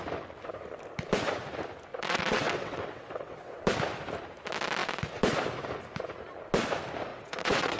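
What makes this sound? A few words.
fireworks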